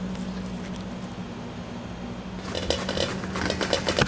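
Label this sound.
kitchen knife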